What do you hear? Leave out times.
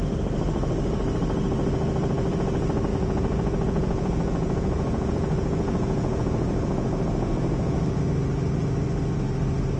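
Helicopter in flight, heard from aboard: steady rotor and turbine engine noise with a fast blade pulse.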